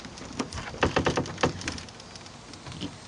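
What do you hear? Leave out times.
Footsteps crunching on gravel.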